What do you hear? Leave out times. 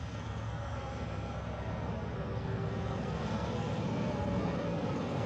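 A Colas Rail HST test train passing at moderate speed, powered by two Class 43 diesel power cars: engine noise and the rumble of the train on the rails.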